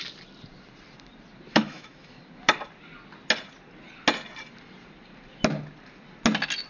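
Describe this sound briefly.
A long steel bar striking the cement seal of a concrete tomb niche to break it open.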